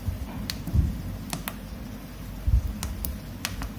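Key presses on the CEMB B9 balancing machine's control-panel keypad: about nine light, irregularly spaced clicks, with two dull low thumps, the loudest sounds, about a second in and near the three-quarter mark.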